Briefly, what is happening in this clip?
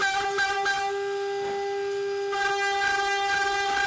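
Spindle of a DIY CNC mill turning a two-flute 8 mm end mill at 24,000 rpm in a high-speed cut, a loud steady whine with rough cutting noise over it. The cutter has both flutes broken, which makes it noisy.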